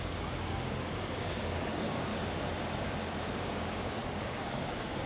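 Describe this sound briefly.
Car audio subwoofers (four 12-inch, two 15-inch and one 18-inch) playing a steady low bass tone, heard from outside the car over a steady noisy hiss.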